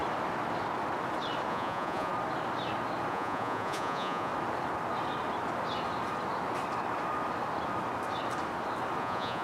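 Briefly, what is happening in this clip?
City street ambience.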